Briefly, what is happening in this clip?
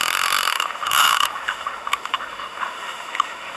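Fishing reel working as a hooked fish is played on the rod.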